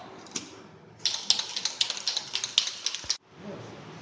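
Aerosol can of penetrant-testing developer being shaken, its mixing ball rattling in a quick run of sharp clicks for about two seconds, then stopping abruptly. A couple of single clicks come just before.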